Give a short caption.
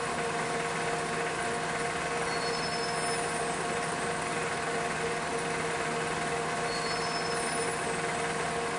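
Textile warping machine running steadily.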